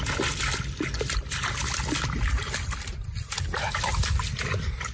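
Boerboel nosing about with its muzzle in a shallow, grassy puddle, making a run of short, irregular splashes and sloshes of water.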